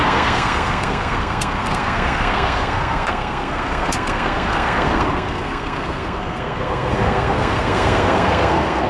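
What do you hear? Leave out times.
Heavy motorway traffic passing close by, cars and lorries: a loud rush of tyre and engine noise that swells and fades as each vehicle goes past.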